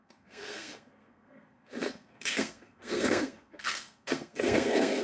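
A person slurping kalguksu noodles: about five loud, quick sucking slurps from about two seconds in, the last one the longest.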